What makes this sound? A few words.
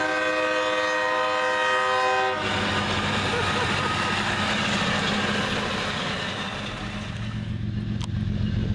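rail maintenance machine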